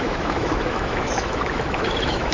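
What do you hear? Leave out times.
A mountain river rushing steadily.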